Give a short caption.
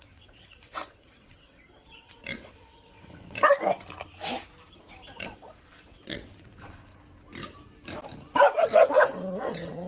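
A dog barking in three bursts.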